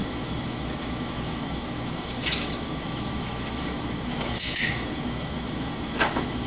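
A handheld dog-training clicker clicks once about two-thirds of the way in, a sharp two-part click-clack as it is pressed and released, marking the dog's response during shaping. A couple of fainter taps come before and after it.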